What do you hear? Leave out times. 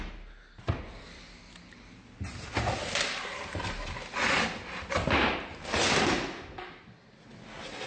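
Handling noise.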